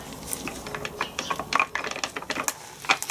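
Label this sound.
gearbox parts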